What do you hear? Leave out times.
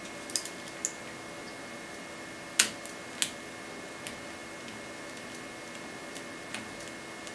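Small, sharp clicks and ticks of a steel lock pick and tension wrench working the pin tumblers inside a brass Thirard Surveyor five-pin euro cylinder, coming irregularly.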